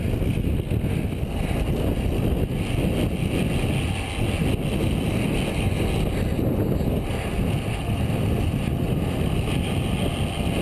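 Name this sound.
wind noise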